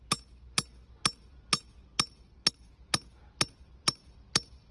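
Hammer driving a steel pin down through a hole in a plastic drainage cell into hard ground: a steady run of sharp metallic strikes with a slight ring, about two a second, eleven in all.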